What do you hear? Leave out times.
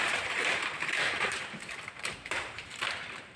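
Plastic window tint film crinkling and rustling as it is handled and smoothed by hand onto wet glass, with several sharp crackles.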